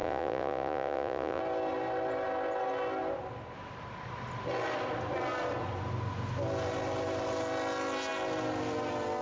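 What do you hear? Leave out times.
Nathan K5HL five-chime air horn on a CSX GE ES44AH locomotive sounding a series of long blasts with a brief one before the last, over the growing rumble of the approaching diesel locomotives. The final blast drops in pitch as the lead locomotive passes close by.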